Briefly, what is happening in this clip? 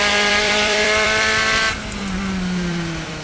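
Spec Racer Ford Gen3's Ford 1.6-litre four-cylinder engine at racing speed, its revs climbing slowly and steadily for long stretches.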